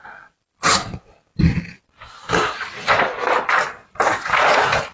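Two short scrapes of a knife blade in a small pull-through carbide sharpener, then paper crinkling as a sheet is handled and a dull knife edge is pushed against it to test the sharpness; the edge is still not sharp.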